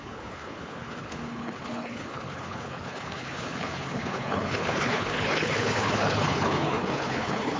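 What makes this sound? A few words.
level crossing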